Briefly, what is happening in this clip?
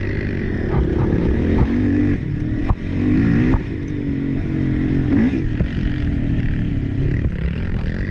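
Racing ATV's engine running hard under constant throttle changes, its pitch rising and falling as it accelerates and backs off over rough dirt trail, with the clatter of the machine over bumps. The engine note drops briefly a couple of times.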